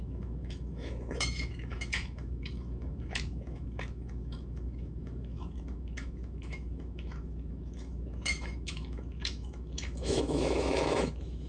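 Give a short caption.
Close-up eating sounds of a man eating spicy mixed noodles with whelks and shiitake mushrooms.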